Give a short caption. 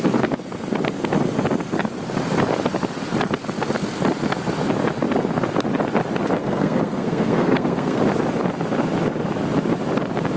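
Wind buffeting the microphone of a moving motor scooter, over the scooter's engine and road noise.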